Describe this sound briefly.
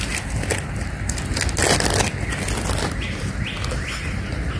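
A small plastic bag crinkling and rustling as it is handled, in short spells with a few sharp clicks.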